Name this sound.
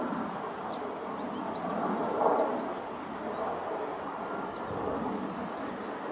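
train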